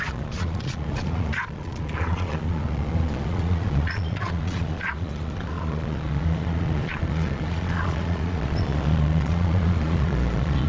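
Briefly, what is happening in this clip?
Street traffic: a steady low engine rumble from vehicles.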